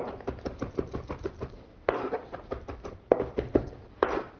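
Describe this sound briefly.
Chef's knife chopping fresh parsley on a cutting board, in quick runs of rapid strokes with short pauses between them.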